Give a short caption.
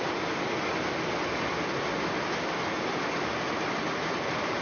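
Heavy rain falling, a steady even hiss with no let-up.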